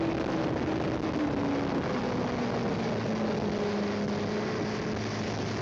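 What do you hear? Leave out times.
Evinrude 90 hp two-stroke V4 outboard running the boat at speed, over the rush of wake water and wind.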